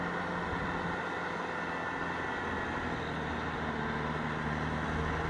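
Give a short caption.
Kubota M6040SU tractor's diesel engine running under load as it pulls a rotary tiller through a flooded paddy, with the churning of water and mud.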